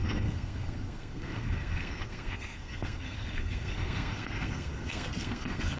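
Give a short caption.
Wind rumbling across a body-worn action camera's microphone.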